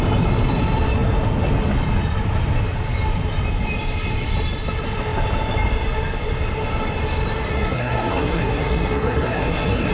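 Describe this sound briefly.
Double-stack intermodal freight train's container well cars rolling past on the rails, a continuous low rumble of wheels on track.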